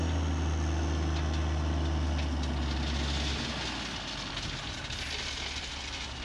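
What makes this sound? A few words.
dump truck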